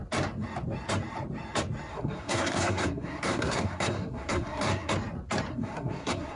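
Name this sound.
printer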